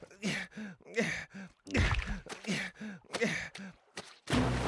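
A man's voice grunting and groaning in short strained bursts, about three a second, each falling in pitch, as he struggles to haul himself up out of a swimming pool. A sudden rush of noise comes near the end.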